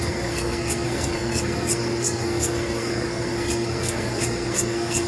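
Tailor's scissors snipping through coat fabric and its lining along an armhole: a run of small crisp snips, two or three a second, pausing briefly midway, over a steady low hum.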